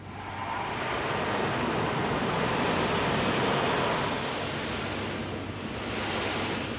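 High-pressure water jets of a touchless car wash spraying over the car, heard from inside the cabin as a loud hiss that swells about half a second in, eases, swells again briefly and then fades.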